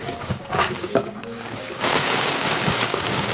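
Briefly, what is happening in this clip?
Unpacking a parcel: a cardboard box being opened and handled, with scrapes and sharp clicks.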